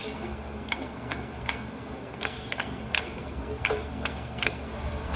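Light ticking clicks, about two to three a second and slightly uneven, over a faint low hum.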